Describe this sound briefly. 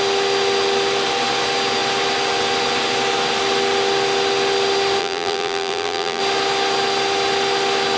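Jobsite table saw starting up.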